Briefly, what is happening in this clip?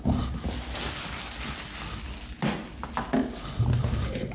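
Plastic film crinkling and rustling as a sausage's casing and its wrapping are peeled off and crumpled by hand, with scattered clinks and knocks of utensils against a glass jar and a stainless steel worktop.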